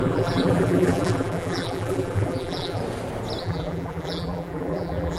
Soundscapes > Urban
AMBSubn-Spring Madisonville Neighborhood Midday yard work and traffic QCF Cincinnati ZoomH4n
Afternoon Ambiance in neighborhood with nearby yardwork
ambience, field-recording, neighborhood, spring, springtime, yardwork